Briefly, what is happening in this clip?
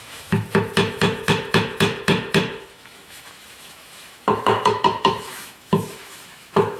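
Small steel-headed hammer tapping a thin wooden wedge into the top of a stool leg's through-tenon, wedging the joint tight.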